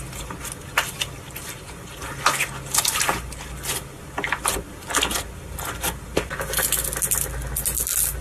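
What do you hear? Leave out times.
Homemade glittery borax slime being stretched, pressed flat and squeezed by hand, giving irregular sticky clicks and pops that come in quicker, louder spells.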